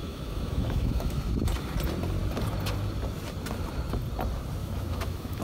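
Scattered light knocks and taps as a toddler's hands and shoes touch the metal poles and perforated metal deck of a playground climbing structure, over a low rumble.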